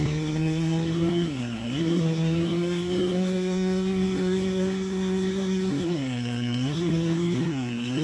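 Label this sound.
model engine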